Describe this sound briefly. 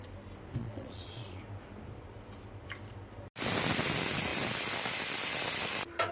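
A cup of water poured into a pressure cooker of drumstick pieces.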